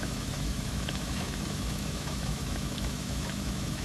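Plantain slices deep-frying in hot coconut oil in a pan: a steady bubbling sizzle with small scattered pops.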